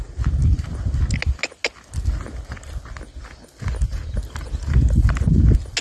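Hoofbeats of a horse trotting on the lunge over a loose chip arena surface, with a few sharp clicks a little before two seconds in.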